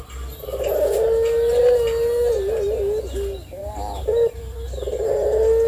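A puter (Barbary dove) cooing in long, drawn-out high notes: one long held note, a warbling break with a few short calls, then another long held note.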